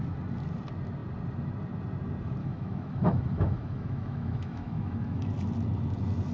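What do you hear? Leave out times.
Car engine and tyre noise heard from inside the cabin while driving: a steady low rumble, with a few short knocks.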